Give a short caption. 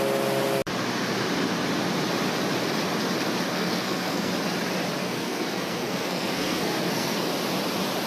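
Pacific Ocean surf on a sandy beach.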